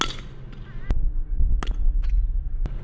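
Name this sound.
softball bat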